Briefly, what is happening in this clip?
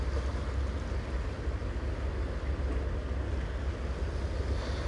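Strong storm wind buffeting the microphone over rough surf washing against rocks: a steady rush with a heavy, deep rumble underneath.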